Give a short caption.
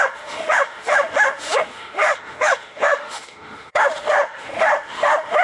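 Spitz-type hunting dogs barking hard at a wild boar held at bay.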